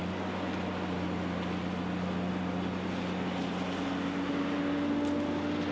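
Komatsu tracked forestry machine's diesel engine and hydraulics running steadily under load while its felling head saws through a standing tree trunk. A second, higher hum comes in about three seconds in and rises slightly in pitch.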